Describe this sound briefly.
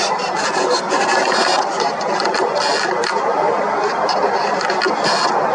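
Nikon Coolpix P1000's lens focus motor whirring faintly in short bursts, with a few small clicks, as the autofocus hunts between a nearby branch and the Moon.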